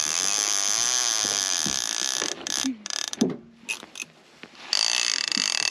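Conventional saltwater fishing reel's clicker ratcheting in a fast, steady buzz as line runs off the spool. It lasts about three seconds, then comes again for about a second near the end, with a few knocks in between.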